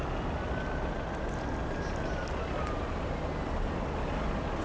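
Street traffic noise: a steady rumble of passing road vehicles, with a faint tone slowly rising and falling.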